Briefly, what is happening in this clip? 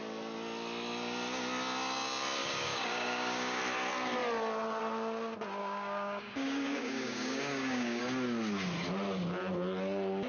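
Race car engines revving hard through the gears in several separate runs.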